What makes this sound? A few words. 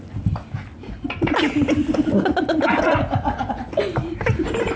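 laughter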